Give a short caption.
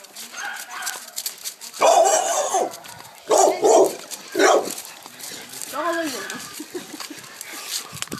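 Dog barking.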